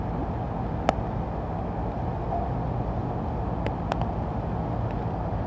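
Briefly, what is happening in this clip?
A recurve bow shot.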